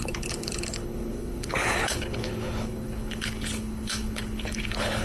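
Fishing rod and spinning-reel handling noises: a brief rustle about two seconds in and a few sharp, irregular clicks, over a faint steady hum.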